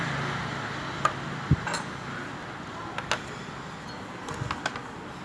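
Light clicks and taps of plastic piping-bag couplers and a metal piping tip being handled on a wooden table, with a dull knock a little under two seconds in, over faint steady background noise.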